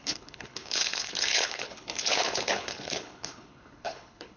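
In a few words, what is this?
card wrapper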